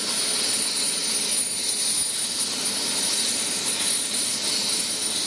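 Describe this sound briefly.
Air ambulance helicopter's turbine engine running on the ground, a steady high-pitched whine over an even rushing noise.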